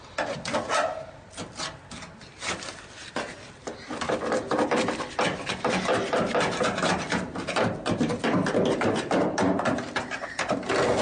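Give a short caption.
A long screwdriver scraping and prying hardened old expanding foam out of a rusted car body cavity, the C-pillar of a 1974 VW Super Beetle: irregular rasping scrapes and crunches, coming in quick runs with short pauses.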